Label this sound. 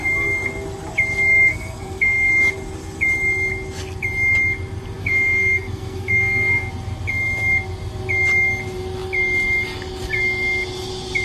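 mast lift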